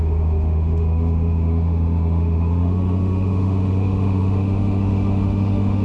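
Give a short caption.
A 1968 Dodge Charger's V8 running under way, its exhaust sealed with no leaks.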